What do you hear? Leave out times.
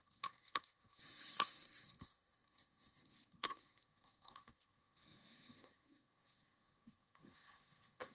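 Round ink blending tool rubbing and dabbing ink over a small paper print on a cutting mat, distressing it to look old: faint, irregular scratchy swishes and light taps.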